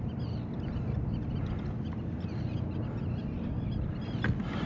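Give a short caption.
Steady water and wind noise around a fishing kayak.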